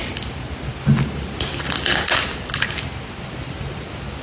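Light clicks and taps as a glass dropper bottle's gold cap is unscrewed and lifted off, the cap and glass knocking together in a quick scatter of small sharp sounds for about three seconds.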